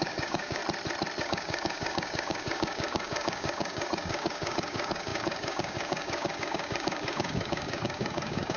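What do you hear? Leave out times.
Lister D single-cylinder stationary engine running well at a steady speed, with a fast, even exhaust beat.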